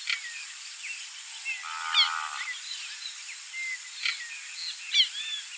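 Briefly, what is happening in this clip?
Many small birds chirping, with short rising and falling notes overlapping one another.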